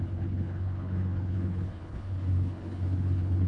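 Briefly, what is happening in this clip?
Lobster boat's engine running with a steady low hum.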